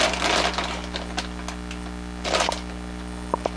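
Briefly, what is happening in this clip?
Plastic packets of soft-plastic tube baits rustling and crinkling as they are handled.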